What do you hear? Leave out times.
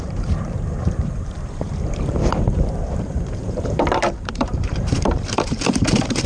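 Wind buffeting the action-camera microphone over water sounds around a paddleboard.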